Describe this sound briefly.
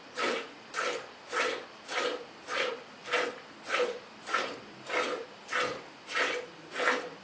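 Cow being milked by hand.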